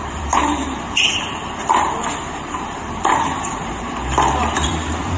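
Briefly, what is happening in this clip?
Tennis rally.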